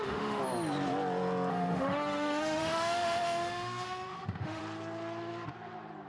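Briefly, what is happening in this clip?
Race car engine revving.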